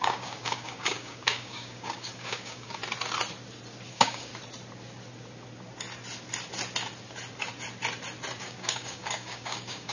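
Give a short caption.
Scissors snipping through folded paper: a run of short, irregular snips.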